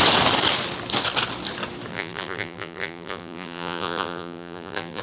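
Plastic packaging bag crinkling loudly for about the first second as a handle is pulled from it, then scattered light clicks and rustles of the plastic being handled.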